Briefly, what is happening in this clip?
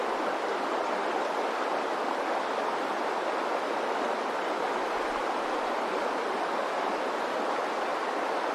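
Fast-flowing river water rushing over rapids, a steady even rush with no breaks.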